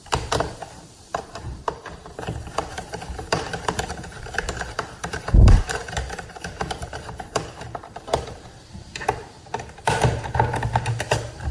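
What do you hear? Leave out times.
Small Phillips screwdriver working screws out of a plastic leaf blower housing: irregular small clicks and taps of the tool and the plastic.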